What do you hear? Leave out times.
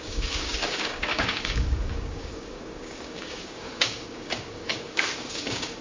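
Handling noise at a desk.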